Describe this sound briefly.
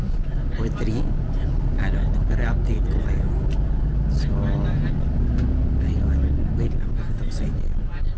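Steady low rumble of a moving coach bus, heard from inside the cabin, with indistinct voices over it.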